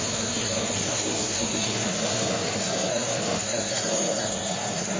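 Fuel tanker truck driving on a wet road: a steady diesel engine drone under an even hiss of noise.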